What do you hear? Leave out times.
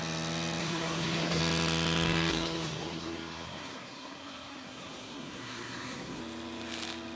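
Stihl KM 130 combi-engine brushcutter (4-MIX engine) running unevenly at low speed.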